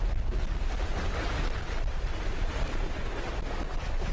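Wind buffeting the microphone over the steady rush and splash of water along a sailboat's hull, sailing with the engine off.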